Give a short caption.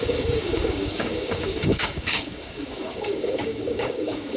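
Domestic pigeons cooing continuously in a low, warbling murmur.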